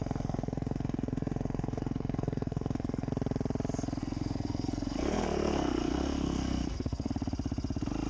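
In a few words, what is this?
motorcycle engine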